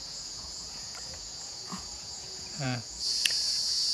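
Insects chirping steadily and high-pitched in the background, louder from about three seconds in, with a brief pitched call just before that.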